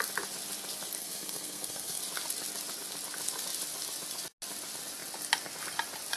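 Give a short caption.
Sliced shallots and garlic sizzling in hot oil in a nonstick frying pan, sautéed until fragrant, while a wooden spatula stirs and scrapes, clicking against the pan now and then.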